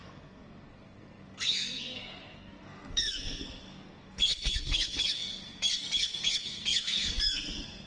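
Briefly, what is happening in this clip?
Indian ringneck parakeets squawking.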